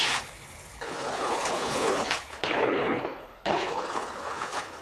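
Skateboard wheels rolling on rough concrete, with a sharp clack of the board hitting the ground about three and a half seconds in before it rolls on.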